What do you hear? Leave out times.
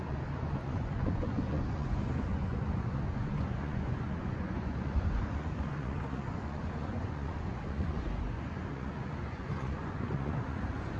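Road traffic: cars driving past, with wind on the microphone.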